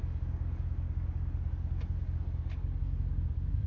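Dodge Ram 1500's 5.7-litre HEMI V8 idling with a steady low rumble, heard inside the cab. Three faint clicks, about two seconds in, shortly after, and near the end, as the rotary shift dial is turned from Drive back through Neutral and Reverse to Park.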